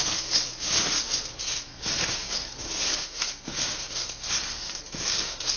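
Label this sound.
matchsticks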